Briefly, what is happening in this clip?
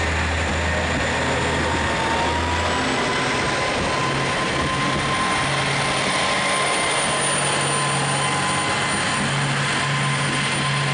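KiHa 47 diesel railcars pulling away from a station.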